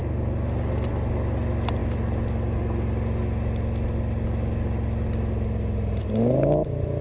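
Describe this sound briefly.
A 2008 Audi S6's 5.2-litre V10 with a partially resonated Milltek exhaust pulls hard under acceleration.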